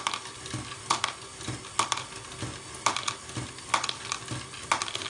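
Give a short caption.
Lego Technic Great Ball Contraption module running: its electric motor and gear train hum steadily while small plastic balls and parts clack.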